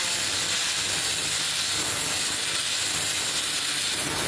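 Angle grinder with a flap disc grinding rust off a steel wrench handle: a steady, even hiss.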